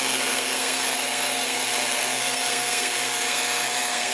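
Stihl backpack mist blowers' two-stroke engines running steadily while blowing out insecticide spray against ticks: an even drone with a constant whine.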